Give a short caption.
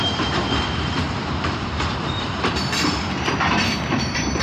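Freight cars of a Union Pacific train rolling past: a steady rumble and hiss of steel wheels on rail, with scattered clicks and knocks from the wheels and couplers.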